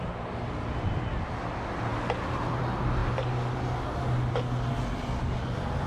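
Road traffic: vehicle engines running on a busy road, with one engine's low hum holding steady through the middle.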